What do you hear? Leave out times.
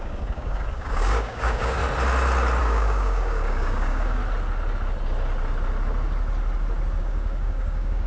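Motorcycle on the move: a steady engine and wind rumble on the microphone.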